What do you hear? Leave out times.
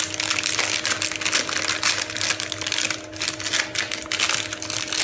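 A quick, dense run of small clicks and scrapes.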